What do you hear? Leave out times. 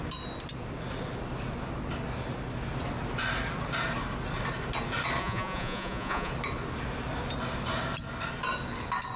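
Metal climbing hardware clinking and clicking against a steel truss tower as a climber moves and re-clips lanyard hooks, scattered light strikes over a steady low hum.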